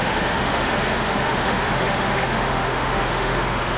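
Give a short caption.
Old Scania-Vabis truck engine running steadily.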